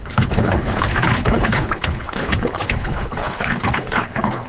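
A catfish thrashing in a bucket of water, splashing it about in rapid, irregular slaps and spatters.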